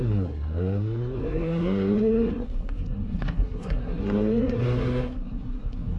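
The turbocharged 2.0-litre four-cylinder of a big-turbo Mk7 VW Golf R, heard from inside the cabin, pulling hard under acceleration. Its pitch dips at the start, then climbs for about two seconds and drops a little under three seconds in. It climbs again and drops once more about five seconds in, with a short hiss just before that drop and a few sharp clicks along the way.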